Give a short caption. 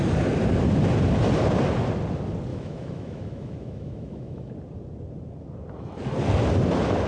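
Ocean surf breaking on a beach.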